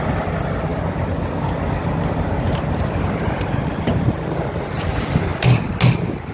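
Two sharp knocks on the stainless steel tank top, about a third of a second apart near the end. Under them runs a steady low rumble and wind noise.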